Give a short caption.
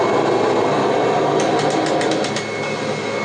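Kirby G-series upright vacuum cleaner running with its freshly refurbished transmission, a steady high whine riding over the motor: the classic Kirby transmission whine, improved a bit but not eliminated.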